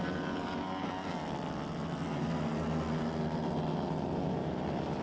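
Several 110cc racing kart engines running hard at once, their pitch rising and falling as karts pass and change speed.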